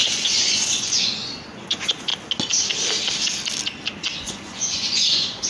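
Birds chirping: a busy run of short, high chirps over a haze of twittering, with a single knock about two seconds in.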